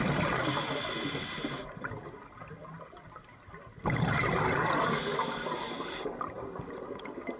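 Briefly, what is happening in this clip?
Scuba diver breathing through a regulator.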